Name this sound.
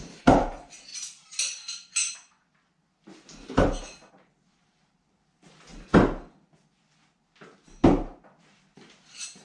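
throwing knife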